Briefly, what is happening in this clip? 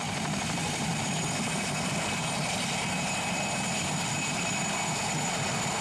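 PZL Mi-2 helicopter's twin turboshaft engines and rotor running at power as it lifts off and climbs away.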